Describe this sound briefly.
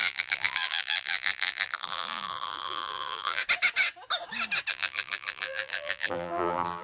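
Laughing kookaburra giving its laughing call.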